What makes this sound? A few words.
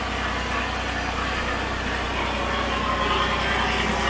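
diesel engine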